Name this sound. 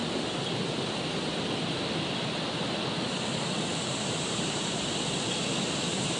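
intro sound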